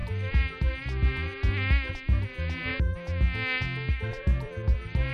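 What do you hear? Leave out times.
Flying insect buzzing: a continuous drone that wavers up and down in pitch, breaking off briefly a few times.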